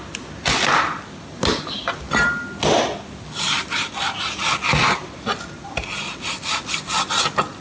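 A meat cleaver working through raw chicken to take the meat off the bones: several sharp knocks of the blade on the cutting board, the loudest about two and a half seconds in, with quieter scraping and rubbing of the blade through the meat between them.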